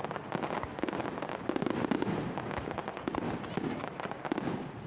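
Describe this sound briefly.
Fireworks display: aerial shells bursting in rapid succession, a continuous run of bangs and crackles.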